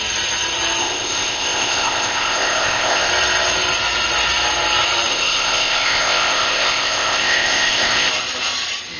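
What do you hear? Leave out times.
Handheld angle grinder cutting through red tiles, a dense high-pitched grinding whine.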